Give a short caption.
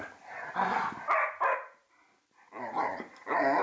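A vizsla and a German shorthaired pointer play fighting, growling and barking in a string of short bouts.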